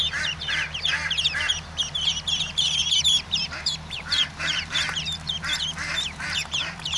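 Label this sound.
duckling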